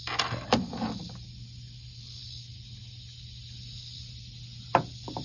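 Handling noise: a short rattle ending in a sharp clack about half a second in, and a lone sharp click followed by two small ticks near the end, over a steady low hum.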